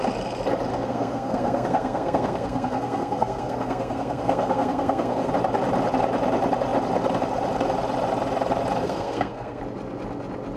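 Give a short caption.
Drill press running a carbide drill bit that grinds steadily into a hardened high-speed-steel drill bit.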